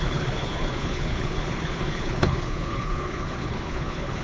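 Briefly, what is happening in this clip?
Steady rush of air over the canopy inside the cockpit of a Schleicher K13 glider in flight.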